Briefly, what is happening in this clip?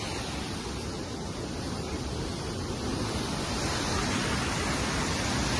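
The South Fork Stillaguamish River in record flood, white water rushing through a rocky gorge.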